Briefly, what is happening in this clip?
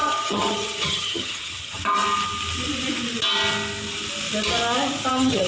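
Fried rice sizzling in a metal wok while a metal spatula repeatedly scrapes and strikes the pan, some strokes leaving a short metallic ring.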